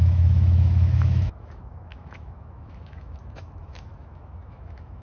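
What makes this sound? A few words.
engine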